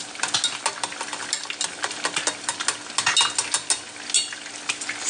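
Whole fish frying in oil in a skillet, crackling with many irregular pops, mixed with a utensil stirring and clinking in a stainless saucepan of simmering tomato sauce. A steady low hum runs underneath.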